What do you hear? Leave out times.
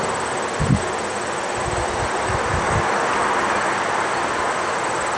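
Steady outdoor ambience: insects droning in a constant high thin tone, with soft rustling and a few low thumps.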